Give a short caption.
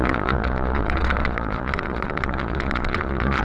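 Steady low rumble and rush of travel along a street, heard on a moving camera's microphone.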